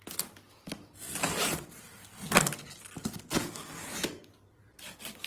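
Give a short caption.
Cardboard box being opened and handled by hand: scattered knocks and thuds of the box and flaps, with rustling of the packaging between them.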